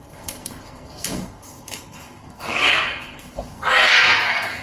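Sulphur-crested cockatoo giving two harsh, hissing screeches, about a second apart, past halfway through; the second is louder. A few faint taps come before them.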